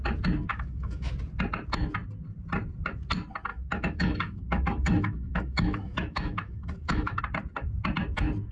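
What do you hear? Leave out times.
Hammer tapping new steel freeze plugs into a Ford N-series tractor's cast-iron engine block, seating them.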